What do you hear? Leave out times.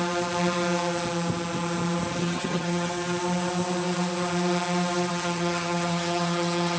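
Multirotor camera drone's motors and propellers buzzing steadily at a constant pitch, with a thin high whine above.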